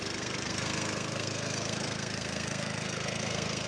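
A small passenger boat's engine running steadily at an even speed, with a fast, regular pulse.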